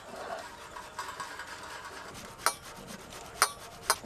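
Soft dragon fruit flesh rubbed back and forth on a stainless-steel hand grater over a steel plate, a quick repeated rasping scrape. Three sharp clicks stand out in the second half.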